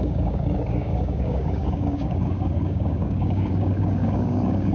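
Black Chevrolet Camaro's engine and quad-tip exhaust rumbling loud, deep and steady as it rolls slowly away across the lot.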